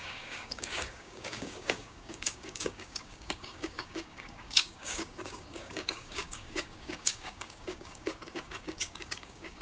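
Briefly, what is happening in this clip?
A person eating: wet chewing and lip-smacking of blistered green peppers, braised pork rib and rice, with many short sharp clicks throughout.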